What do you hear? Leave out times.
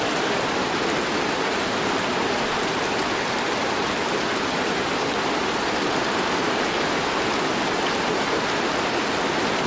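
Heavy tropical rain pouring down in a steady, dense hiss that does not let up.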